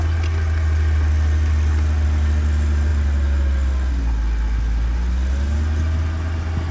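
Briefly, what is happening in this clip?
Diesel engine of heavy earthmoving machinery running with a deep, steady rumble.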